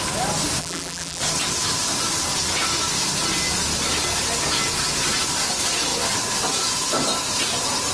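Steady hiss of steam venting from a row of aluminium pressure cookers on gas burners, with a few light clinks.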